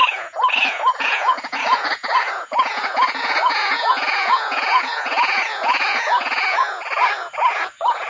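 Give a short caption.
White-breasted waterhens calling.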